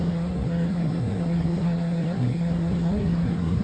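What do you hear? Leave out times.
Single-engine Cessna's piston engine and propeller running steadily during a climb, heard inside the cockpit as an even, low-pitched drone.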